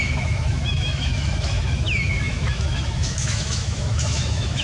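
A baby macaque giving three high squealing calls about two seconds apart, each falling in pitch and ending on a short held note, over a steady low rumble.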